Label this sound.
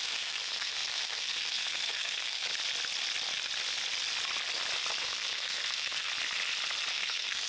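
frying oil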